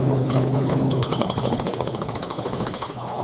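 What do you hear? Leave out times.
Hydraulic breaker on a Kubota mini excavator hammering concrete in rapid, continuous blows, with a steady low hum underneath.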